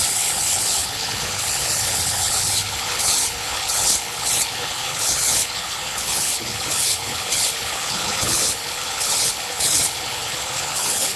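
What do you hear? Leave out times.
Abrasive rubbing or sanding on stainless steel: many short, harsh scraping strokes in irregular succession over a steady hiss, with a faint wavering hum underneath.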